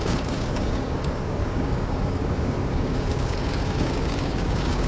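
Steady road noise inside a moving car on a rain-soaked highway: tyres on wet pavement and the engine running, with a few faint ticks.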